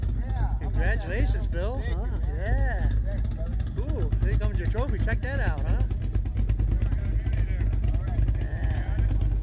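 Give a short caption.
Car engine idling with a steady low rumble, from a 1964 Chevrolet Chevelle convertible.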